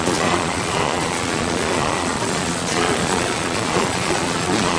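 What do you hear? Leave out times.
Bottling line running: glass whisky bottles clinking and rattling along a metal conveyor over a steady machine din.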